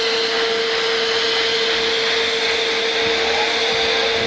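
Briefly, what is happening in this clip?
Three EMD SD40-2 / SD40T-2 diesel-electric locomotives heard from afar.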